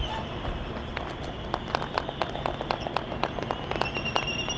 United States Minor Outlying Islands - Laysan albatross dancing ...
Laysan albatross dancing ... Sand Island ... Midway Atoll ... calls and bill clapperings ... open Sony ECM 595 one point stereo mic to Sony Minidisk ... warm ... sunny ... blustery morning ...
December 1997